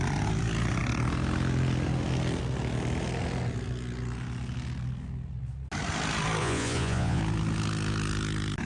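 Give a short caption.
ATV engine revving up and down as it is ridden hard and spins its tyres in snow and ice.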